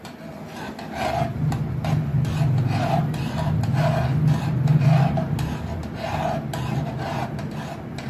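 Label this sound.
spoon stirring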